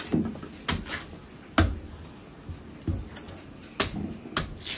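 A series of sharp knocks and clicks at uneven intervals, about eight in five seconds.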